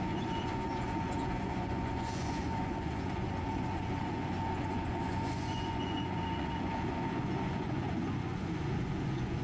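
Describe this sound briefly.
Heavy diesel construction machinery working: a steady, loud engine drone.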